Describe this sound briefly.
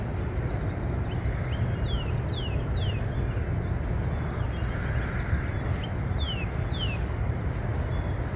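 Steady low outdoor rumble with a bird calling over it.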